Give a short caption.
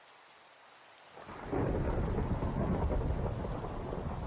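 Rain fading in from near silence.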